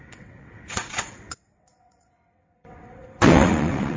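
Hatsan Escort Aimguard 12-gauge pump-action shotgun: the pump racked with a quick run of sharp clacks about half a second in, then one loud shot about three seconds in that fades out over about a second.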